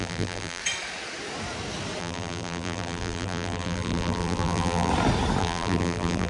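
A car passing close by, its engine and tyre noise swelling to a peak about four and a half seconds in and then easing, over a steady hum of street noise.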